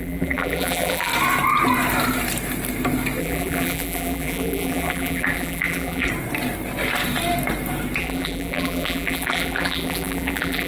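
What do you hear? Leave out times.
Whole garam masala spices (cardamom pods and cinnamon) sizzling in hot oil in a non-stick wok and being stirred with a wooden spatula.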